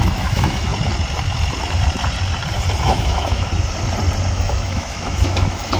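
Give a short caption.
Work truck's engine idling, a steady low hum, with occasional short knocks and rustles.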